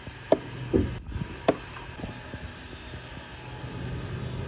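An axe head striking a wooden log: three knocks in the first two seconds, the middle one a duller thud, over a steady low hum.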